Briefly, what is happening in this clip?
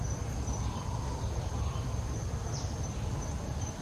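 Insects trilling in a steady, high-pitched drone that pulses in places, with a few short, falling high chirps now and then.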